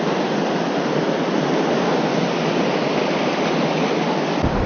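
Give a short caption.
River rapids in high flow, a steady rush of whitewater.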